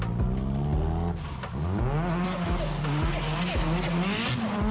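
Toyota Starlet KP60 drift car's turbocharged 20-valve engine revving hard, the revs rising and falling repeatedly with throttle and gear changes, with tyre squeal building in the second half as the car starts to slide.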